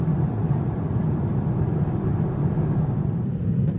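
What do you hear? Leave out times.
Steady low rumble of a Boeing 787-9's passenger cabin in cruise flight, a dense roar of airflow and engine noise with no distinct tones.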